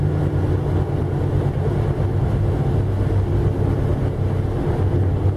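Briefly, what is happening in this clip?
Steady running noise of an Amtrak passenger train heard from inside the car: a low rumble of wheels on rails with a steady low hum.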